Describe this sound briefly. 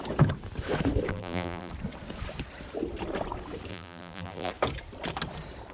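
Small fishing boat on open water: water lapping and rumbling against the hull.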